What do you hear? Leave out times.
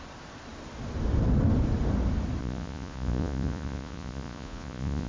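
Heavy rain pouring steadily, with two rolls of thunder.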